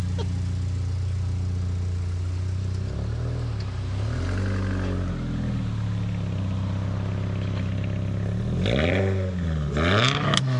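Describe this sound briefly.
2022 Toyota GR86's 2.4-litre flat-four running through a Borla aftermarket exhaust.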